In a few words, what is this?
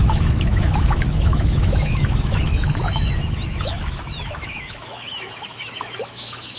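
pouring water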